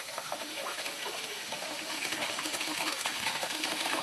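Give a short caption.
Water running from a pipe into a concrete wash basin, splashing over a hand held in the stream.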